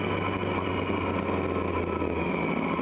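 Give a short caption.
Motorcycle engine running on the move at moderate road speed, with steady wind noise on the microphone. The engine note shifts in pitch a few times as the rider changes throttle.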